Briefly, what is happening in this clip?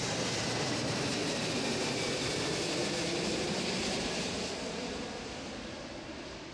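A Boeing 777-200 airliner on final approach with its landing gear down.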